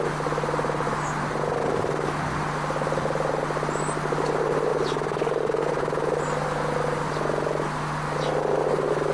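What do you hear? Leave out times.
Frogs croaking: repeated low croaking calls, some short and some drawn out, over a steady low hum, with faint short high chirps here and there.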